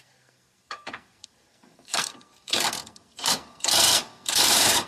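Cordless Milwaukee Fuel impact wrench with a 21 mm impact socket hammering on a truck's rear shock absorber mounting bolt to loosen it, in about five short trigger bursts starting about two seconds in, the last one the longest. A couple of light clicks come before it.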